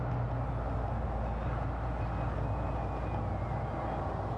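The Mirage volcano show's eruption: a loud, steady low rumble with a rushing hiss over it.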